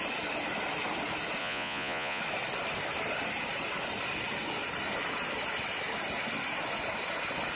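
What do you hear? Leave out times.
Firecrackers going off in a long, continuous, dense crackle of rapid bangs.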